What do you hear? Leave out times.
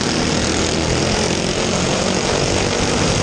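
Racing go-kart engine running hard at high revs.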